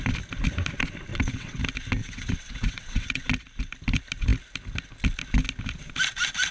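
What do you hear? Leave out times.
Hurried footsteps through brush with gear knocking and rattling.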